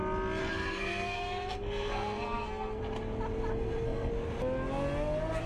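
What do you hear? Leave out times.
Lamborghini Aventador SV's naturally aspirated V12 through its aftermarket Brilliant exhaust, heard from the open cockpit, pulling hard through the gears: the pitch climbs, drops sharply at each shift and climbs again, several times over.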